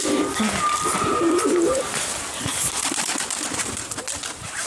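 Domestic pigeons cooing in low, wavering calls for the first two seconds, followed by a run of short, sharp clicks and scuffs.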